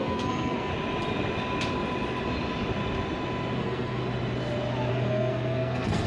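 Onboard a Kawasaki R142A subway train slowing into a station: steady rumble of wheels on rail with the whine of the electric propulsion shifting in pitch. A sharp knock about five and a half seconds in as the train comes to a stop.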